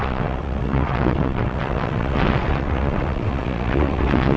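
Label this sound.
wind noise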